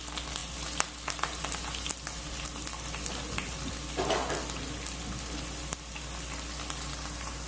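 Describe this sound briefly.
Sliced onion rings sizzling in hot oil in a frying pan as they start to sauté: a steady hiss dotted with small crackling pops.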